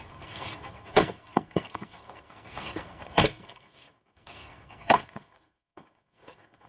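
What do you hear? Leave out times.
A Fiskars splitting axe chopping Douglas fir firewood rounds.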